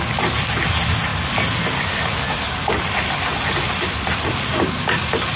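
Food frying and sizzling in a skillet while a wooden spatula stirs it, with scattered light clicks of the spatula against the pan.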